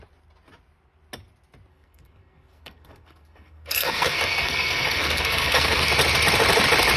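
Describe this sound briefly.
Power drill with a masonry bit boring into red brick. After a few faint clicks.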